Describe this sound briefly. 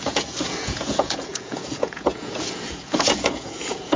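Irregular clicks, knocks and light rattles of a gearshift cable and a metal cable-gearshift mechanism being handled, as the cable is pushed back down through the floor hole.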